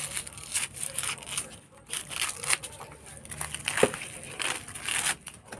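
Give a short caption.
Knife slitting and scraping the charred husk of roasted bamboo shoots against a wooden chopping block, and the dry burnt sheaths crackling and tearing as they are peeled off, in irregular bursts.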